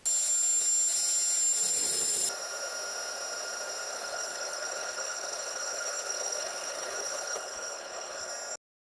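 FEIN AKBU 35 cordless magnetic core drill running, its annular cutter boring upward through a steel beam, with a steady high whine. The sound drops abruptly to a quieter steady run about two seconds in, and stops about a second before the end.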